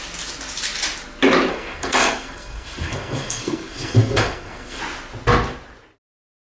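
Knocks and clatter from the cupboard under a kitchen sink as someone rummages inside it, about five sharp knocks over a low rustle. The sound cuts off abruptly about five and a half seconds in.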